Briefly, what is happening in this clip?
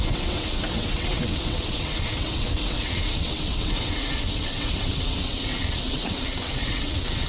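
Steady noise of riding a bicycle along a paved trail: wind buffeting the microphone and tyres rolling on asphalt, under a constant high hiss, with a few faint ticks.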